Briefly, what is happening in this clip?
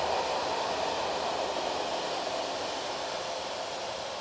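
Freight train of tank wagons behind an electric locomotive rolling past at speed: a steady rumble and rattle of wheels on rail.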